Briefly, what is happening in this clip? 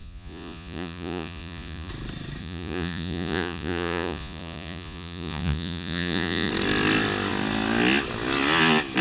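Yamaha dirt bike engine heard from on board, revving up and down over and over as the rider accelerates, shifts and backs off along a dirt trail.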